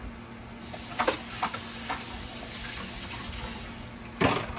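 A steady hiss of water starts about a second in, with a few light clicks just after and one sharp knock near the end.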